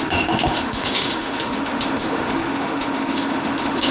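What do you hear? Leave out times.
Hot oil sizzling and crackling in a cooking pan as a tempering fries.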